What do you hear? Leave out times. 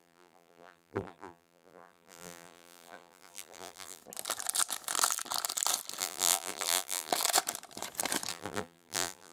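Trading-card box packaging and foil card packs crinkling and tearing in dense bursts as the box is opened and the packs handled.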